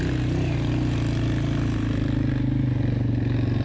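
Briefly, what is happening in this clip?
Suzuki KingQuad 700 ATV's single-cylinder engine running steadily while riding, heard close from the rider's seat.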